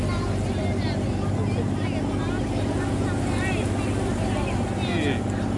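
A river boat's engine running with a steady low hum, with faint voices talking over it.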